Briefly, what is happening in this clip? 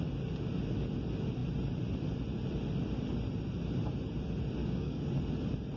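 Steady low rumble of a jet airliner's engines and rushing air, heard from inside the passenger cabin.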